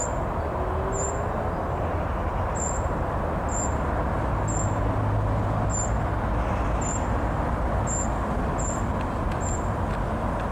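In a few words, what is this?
chirping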